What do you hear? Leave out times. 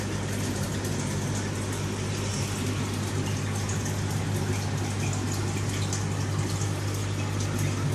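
Aquarium water bubbling and splashing from the tank's aerator, over a steady low hum from the pump.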